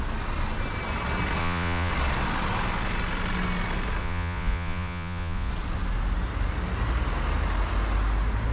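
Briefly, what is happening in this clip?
Road traffic going through a town junction: car engines and tyre noise passing close by.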